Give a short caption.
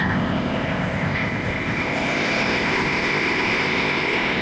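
Loud, steady buzzing drone of a mass of honeybees in and around an opened wall cavity, with a brief knock or two as the wall is worked.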